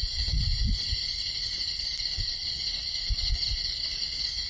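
Steady high-pitched chorus of night insects, with several low bumps and rumbles and a sharp click just after the start.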